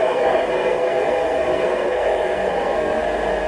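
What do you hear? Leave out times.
Steady rushing hiss and hum of a roller coaster in motion, as picked up by an onboard ride camera and heard through a TV speaker.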